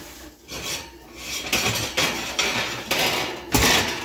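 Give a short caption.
An oven being opened and a stoneware pizza stone slid out over the metal oven rack: irregular scraping, rubbing and knocking of stone and metal.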